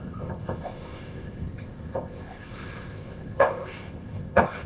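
Cast iron cookware being handled: rubbing and scraping, with a light knock and then two sharp knocks of cast iron about a second apart a little past the middle.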